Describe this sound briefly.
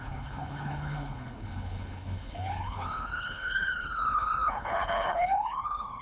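Steady low street-traffic rumble.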